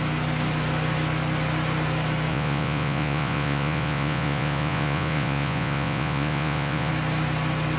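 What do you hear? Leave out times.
A cast-iron Kohler K341 single-cylinder engine on an Allis Chalmers 416 garden tractor runs with a steady drone, driving a composter attachment that shreds hand-fed dry leaves.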